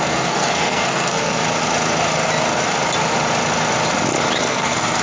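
Portable petrol generator running steadily, an even engine hum.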